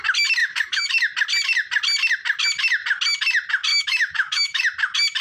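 A pair of grey francolins (Dakhni teetar) calling together in a loud, rapid, rhythmic series of shrill notes, about three a second. The seller takes male and female calling together as the sign of a bonded pair.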